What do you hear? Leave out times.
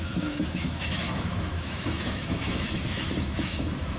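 Freight train tank cars and boxcars rolling past close by: a steady rumble of steel wheels on rail with wheel squeal.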